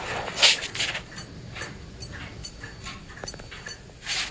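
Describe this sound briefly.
Steady, faint ticking of a French clock's recoil escapement, whose pallet faces have just had their wear grooves polished out.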